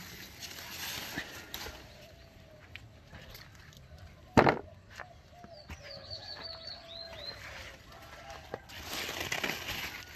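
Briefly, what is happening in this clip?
Cucumber vines and leaves rustling as they are handled and pushed aside during harvesting.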